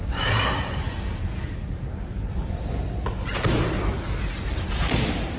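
Two sharp knocks about a second and a half apart, after a short breathy exhale about half a second in, while a heavy slam ball is gripped and hoisted onto the shoulder.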